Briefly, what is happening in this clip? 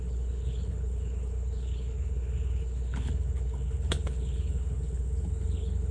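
Forest insects droning steadily at a high pitch.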